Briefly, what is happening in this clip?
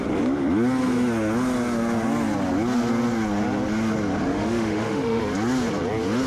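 Trail motorcycle engine revving hard under load on a muddy climb. It holds steady for a moment.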